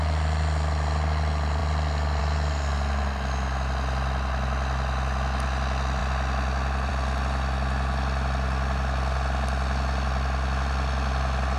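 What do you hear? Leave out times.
Case MX110 tractor's six-cylinder diesel engine running steadily while pulling a slurry umbilical hose across a field.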